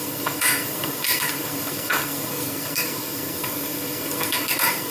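Irregular sharp plastic clicks and taps, about eight, with a cluster near the end, as the circuit board of a RigExpert AA-200 antenna analyzer is pressed back into its plastic case, over a faint steady hum.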